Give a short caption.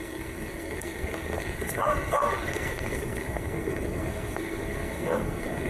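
Bicycle riding along.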